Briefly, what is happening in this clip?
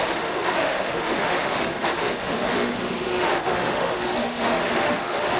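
Clog-copying machine's fast-spinning cutters boring out the inside of a pair of wooden clogs: a steady motor hum under a continuous harsh rasp of wood being cut, its loudness wavering as the cutters are guided.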